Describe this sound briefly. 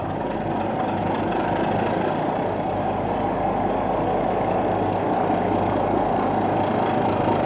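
Diesel locomotive engine running with a steady drone as a train passes.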